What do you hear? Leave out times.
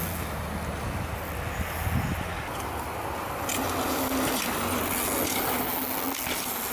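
Mountain bikes riding a dirt trail: tyres rolling over the ground and the bikes rattling, with a few sharp knocks.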